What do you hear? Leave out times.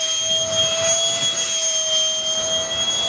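Electric ducted fan of a 70 mm Yak-15 model jet in flight, giving a steady high whine that wavers slightly in pitch.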